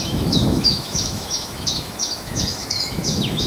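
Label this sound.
bird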